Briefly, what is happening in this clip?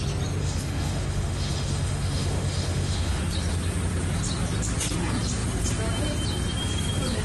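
Outdoor ambience of scattered bird chirps over a steady low hum.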